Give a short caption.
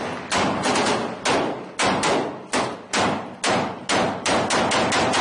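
Close gunfire aimed at a helicopter overhead.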